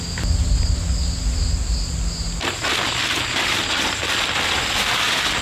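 Nylon tent fabric rustling and crinkling as it is lifted and handled, starting about two and a half seconds in and loudest near the end, with a steady chirping of insects behind it. Before the rustling there is only the insects and a low rumble.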